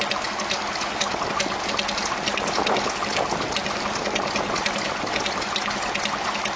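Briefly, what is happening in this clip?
Small vintage Stuart Turner stationary engine running and driving a water pump, a rapid even ticking over the gush and splash of water pouring from the pump's outlet hose into a bucket.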